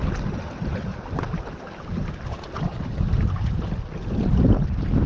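Gusty wind buffeting the microphone, rising and falling, over small waves washing against a rocky lakeshore.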